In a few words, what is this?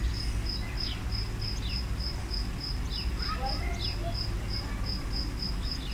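cricket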